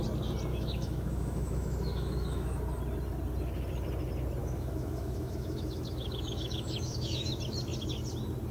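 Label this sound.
songbird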